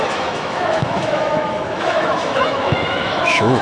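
Football match ambience: faint crowd and player voices over an even stadium noise. A ball is struck with a sharp thud about a second in and again near three seconds.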